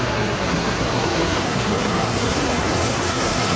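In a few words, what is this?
ambient noise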